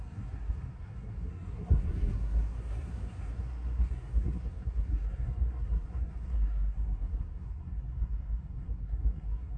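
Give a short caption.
Low, steady rumble inside a car's cabin as it moves slowly along a flooded road, with a few dull thumps.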